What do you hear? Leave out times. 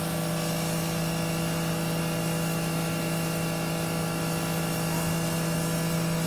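Steady low machine hum, one strong low tone with several fainter steady tones above it, unchanging throughout.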